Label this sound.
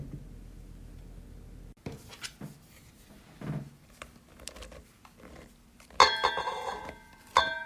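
spoon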